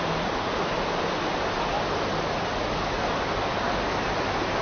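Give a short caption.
Steady wash of ocean surf on a busy beach.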